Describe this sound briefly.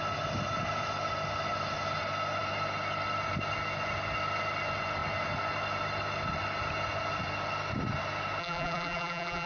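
Aquarium diaphragm air pump running with a steady hum while it inflates a vinyl paddling pool.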